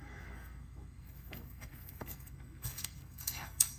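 A stack of Panini Select trading cards handled and thumbed through: faint sliding and rustling with a couple of light clicks near the end, over a low steady hum.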